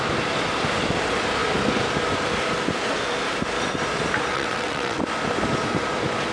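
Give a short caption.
Outdoor construction-site noise: wind rumbling on the microphone over a steady machine hum.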